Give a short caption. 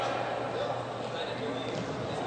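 Indistinct shouts and calls of players echoing in a large indoor sports hall, over the steady din of the game.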